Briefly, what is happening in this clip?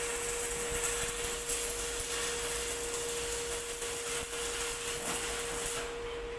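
Electric arc welding on a steel frame.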